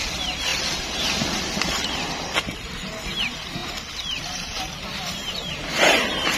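Small birds chirping in short falling notes, over and over, with a brief louder rush of hissing noise about five and a half seconds in.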